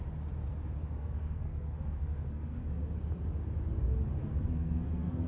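Steady low rumble of road traffic, with a faint engine hum swelling a little in the second half.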